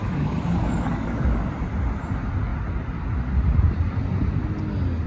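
Road traffic on a multi-lane arterial road, cars driving past with a steady mix of tyre and engine noise. One vehicle passes louder about three and a half seconds in.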